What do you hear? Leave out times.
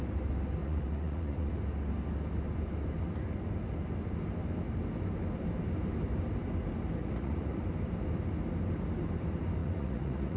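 Steady roar of an Airbus A320-family airliner's jet engines and rushing air, heard inside the cabin over the wing during the climb after takeoff.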